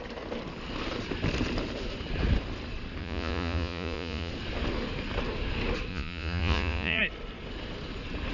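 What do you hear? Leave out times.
Mountain bike riding fast down a rough dirt trail: tyres on dirt and roots and the bike rattling over bumps, with wind on the camera microphone.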